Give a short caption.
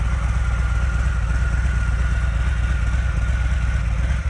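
A 2023 Harley-Davidson Fat Boy's Milwaukee-Eight 114 V-twin, on its stock exhaust, idling steadily.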